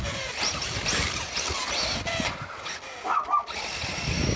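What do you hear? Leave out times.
Brushless electric motor of a Team Associated RC8.2e 1/8-scale buggy whining up and down in pitch with repeated bursts of throttle, over the rumble and rattle of its tyres and chassis on pavement. Heard from a camera mounted on the car, with short lulls between runs.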